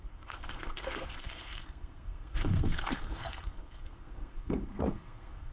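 Water splashing in two spells as a hooked pike thrashes beside a small boat, the second spell the louder, followed by two sharp knocks near the end.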